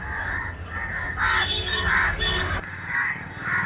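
Several crows cawing over and over in short, overlapping calls.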